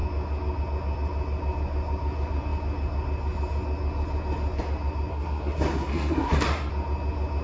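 Electrolux W75MP commercial front-loading washing machine spinning at high speed in its extended final extraction: a steady low drone with a fast, even pulse and a faint high steady tone. A brief louder noise, lasting about a second, comes about five and a half seconds in.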